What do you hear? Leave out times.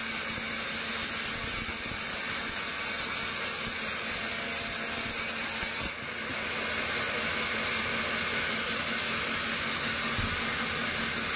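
Band sawmill blade cutting lengthwise through a squared teak log on a rail carriage, a steady hissing saw noise.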